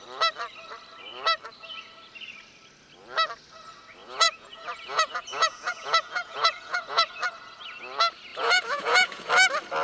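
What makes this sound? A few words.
goose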